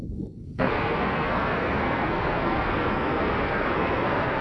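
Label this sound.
onboard camera hiss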